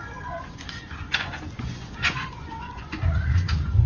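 Sharp clicks and knocks from hands handling cables and panels inside a steel PC case, with low thumps near the end. Birds call in the background.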